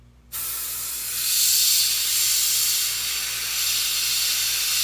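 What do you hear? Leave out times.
Airbrush spraying paint.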